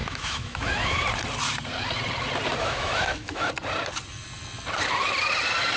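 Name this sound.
RC car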